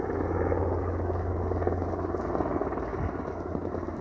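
Helicopter flying over: a steady low rotor drone with a dense chopping rumble above it, the lowest hum easing off about three seconds in.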